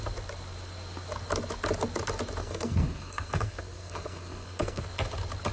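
Computer keyboard keys clicking as a router command is typed, in scattered keystrokes and short quick runs, over a steady low hum.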